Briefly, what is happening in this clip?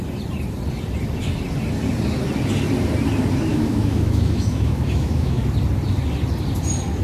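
Steady low background rumble with faint, scattered short bird chirps.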